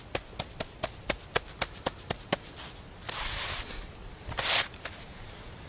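Gloved hand patting out smouldering shredded cedar bark on a rock, about four quick pats a second, then two brushing sweeps as the ash is swept off the stone.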